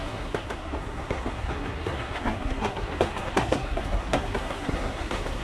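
Inside a moving passenger train carriage: a steady low rumble with irregular clicks and knocks from the wheels and carriage.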